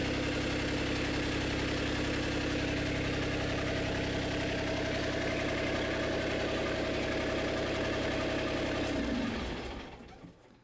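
Beta Marine 28 three-cylinder Kubota-based marine diesel idling steadily, run only briefly because its raw-water intake is shut off. About nine and a half seconds in it is switched off at the key and spins down to a stop, its pitch falling as it dies.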